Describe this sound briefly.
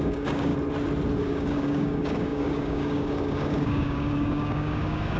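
Snowmobile engine running steadily while riding, its pitch shifting up and down a few times with the throttle.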